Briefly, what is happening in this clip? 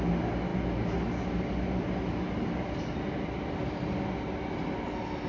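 Alstom Metropolis C830C metro train heard from inside the carriage while running between stations: continuous rumble and wheel noise over a steady hum.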